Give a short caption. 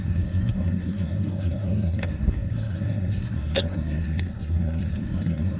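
TerraTrike recumbent tricycle rolling over an asphalt path: a steady low tyre-and-frame rumble with scattered sharp clicks, and car traffic on the road alongside.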